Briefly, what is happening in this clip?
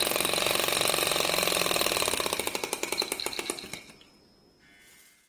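Small flame-licker (vacuum) model engine running steadily at speed, its piston, valve and flywheel making a continuous rapid mechanical running sound.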